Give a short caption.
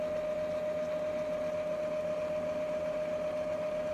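Epson L3150 ink-tank printer's mechanism running its power-cleaning cycle, flushing ink through the tubes and print head to clear clogged nozzles.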